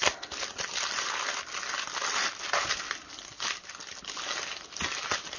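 Clear plastic bag crinkling and rustling as it is handled and opened, with many small sharp crackles.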